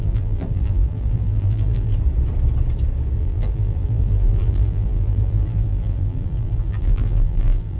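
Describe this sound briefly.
Car driving on an unpaved dirt road: a steady low rumble of tyres and engine, with occasional clicks of loose stones.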